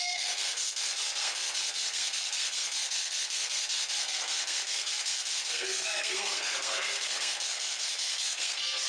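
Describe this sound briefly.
P-SB7 spirit box sweeping through radio frequencies.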